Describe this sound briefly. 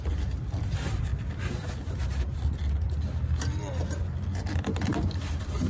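Hands working a rubber hose onto a fitting.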